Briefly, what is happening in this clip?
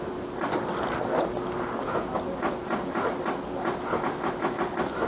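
Airsoft BBs cracking against a wooden plywood barricade: a few scattered hits.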